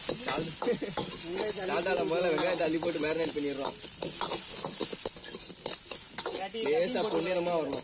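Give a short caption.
Sliced onions sizzling in hot oil in an iron wok, a steel ladle stirring them and scraping and clinking against the pan again and again.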